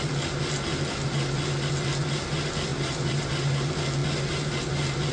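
Lionel O-scale GE U-33C diesel locomotive running under power on the test track: a steady low hum over an even rushing mechanical noise from its motors and geared trucks.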